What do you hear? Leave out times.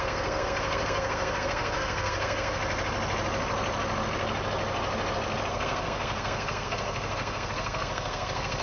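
Kohler 17 hp diesel engine of a Wood-Mizer LT15 portable sawmill running steadily.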